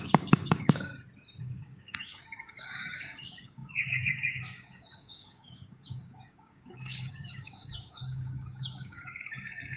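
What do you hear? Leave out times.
Wild birds chirping and calling over and over.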